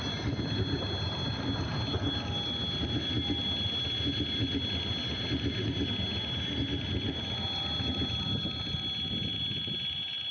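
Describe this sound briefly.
Doubled ES2G Lastochka electric multiple unit, two coupled trainsets, approaching and passing at speed.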